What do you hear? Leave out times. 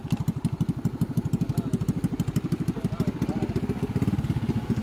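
Small motorcycle engine running close by with a rapid, even putter.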